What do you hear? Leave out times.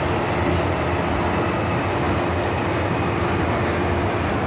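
MTR M-train electric multiple unit running through a tunnel, heard inside the car at the doors: a loud, steady rumble of wheels on rail.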